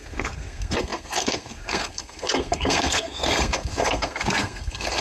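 Footsteps on a woven bamboo-slat footbridge: irregular knocks and creaks of the slats at walking pace. A short high chirp about two and a half seconds in.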